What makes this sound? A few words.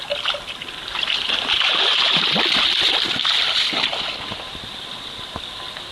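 stream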